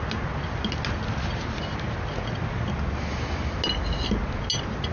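Cutlery clinking against dinner plates as people eat at the table: a handful of separate light clinks, the clearest about three and a half seconds in and again a second later.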